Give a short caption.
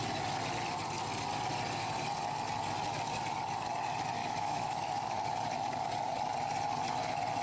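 Stucco pump running steadily as mortar is sprayed through a hand-held air spray gun, giving a constant machine drone with the rush of the spray and no change in pace.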